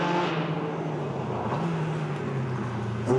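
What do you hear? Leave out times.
Rally cars at full throttle on a gravel stage, several passes cut together. The engines rev up and drop back repeatedly through gear changes, over the scrabble of tyres and spraying gravel.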